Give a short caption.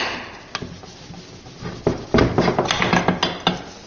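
Knocks and metallic clatter from the crankcase side cover of a 1986 Briggs & Stratton 5HP flathead engine being tapped loose with a soft-faced mallet and taken off.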